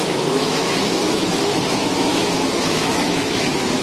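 A field of USAC wingless sprint cars running hard on a dirt oval, their V8 engines blending into a steady, wavering drone as the race restarts under green.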